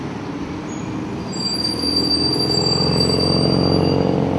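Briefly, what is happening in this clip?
City street traffic.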